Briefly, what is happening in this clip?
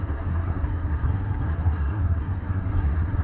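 Motorcycle riding at highway speed: a steady rush of wind buffeting the camera microphone, with the engine and tyre noise running underneath.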